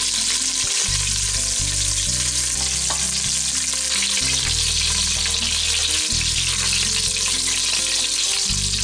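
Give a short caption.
Chicken pieces sizzling steadily as they fry in oil in a stainless-steel pot. Tongs turn and lift the pieces, with a few light clicks against the pot.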